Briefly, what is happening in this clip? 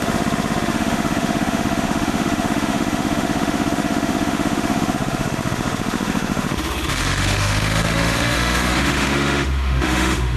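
Diesel tractor engine sounds: the engine runs steadily.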